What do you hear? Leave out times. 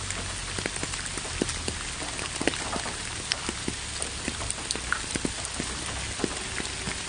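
Steady rain falling, a constant hiss with many separate drops striking close by at irregular moments.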